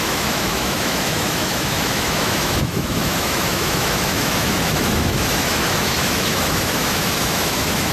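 Typhoon wind and heavy rain, a steady rushing noise with a brief dip about two and a half seconds in.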